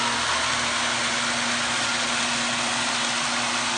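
Electric coolant pump running at full flow: a steady motor hum under the rush of a heavy stream of coolant gushing from the hose and splashing into the mill's bed.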